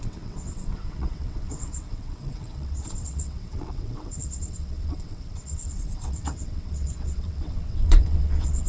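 A cricket chirping in short high-pitched chirps, each a quick run of pulses, repeating every second or so. Faint clicks and taps come from hands working plastic fuel-sender connector parts, with a louder knock about eight seconds in.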